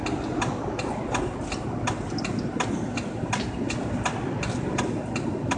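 A car's turn-signal indicator ticking inside the cabin, a steady, even clicking a little over two a second, over a faint low hum.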